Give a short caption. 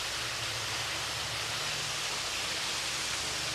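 Steady rush of a small waterfall.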